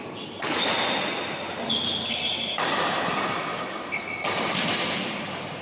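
Doubles badminton rally: three sharp racket-on-shuttlecock smacks, about a second and a half to two seconds apart, with short high squeaks of court shoes on the floor between them.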